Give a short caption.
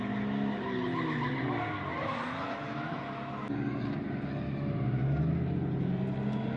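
Drift car engines revving up and down over a hazy tyre squeal as cars slide around the track.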